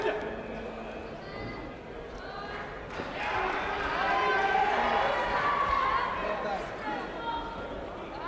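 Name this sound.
crowd chatter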